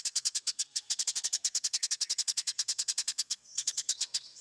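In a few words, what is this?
songbird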